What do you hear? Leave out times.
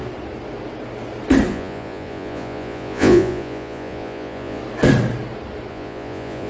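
A leather heavy punching bag taking kicks.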